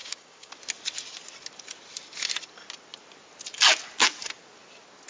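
Duct tape being pulled off the roll and torn, with crackling and rustling as it is handled and wrapped around paper labels on the wiring. The loudest rips come about three and a half seconds in and again near the end.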